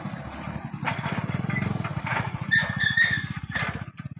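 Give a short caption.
Small 5 HP single-cylinder engine of a walk-behind power weeder running steadily, with scattered knocks and clanks as the machine is swung round on its iron cage wheels.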